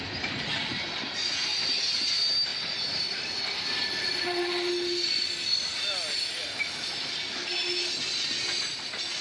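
Canadian Pacific freight train of covered steel-coil cars rolling past close by: a steady rumble and clatter of the wheels on the rails, with thin high wheel squeals coming and going and a short lower squeal about four seconds in.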